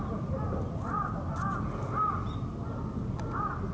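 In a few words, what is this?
crow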